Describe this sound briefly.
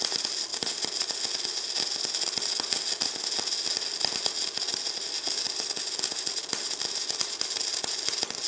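Gasless flux-cored wire welder arc running steadily while laying a bead on 6 mm stainless steel plate: a continuous, dense crackling.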